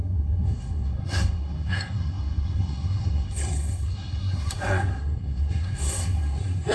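Two men laughing in short bursts, the loudest near the end, over a steady low hum.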